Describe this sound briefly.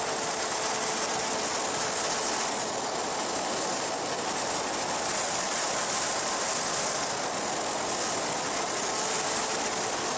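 Steady rush of wind and drone of the engine and propeller of an ultralight flying boat in flight, loud and unchanging, with the wind buffeting the wing-mounted microphone.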